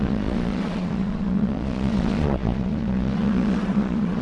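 A motorboat's outboard engine running steadily at speed, a constant hum under the rush of water and spray from the hull pushing through chop, with wind buffeting the microphone.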